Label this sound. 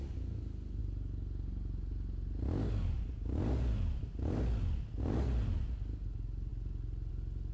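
motorcycle engine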